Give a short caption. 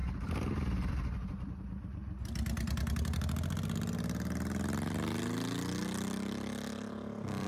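Honda VTX 1800's 1.8-litre V-twin engine being revved again and again, its pitch rising and falling with each blip of the throttle, in several short takes.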